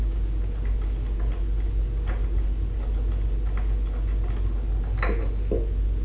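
Scattered small metallic clicks and ticks as the bolt on the bottom of a small generator's carburetor float bowl is worked loose, the sharpest click about five seconds in, over a steady low hum.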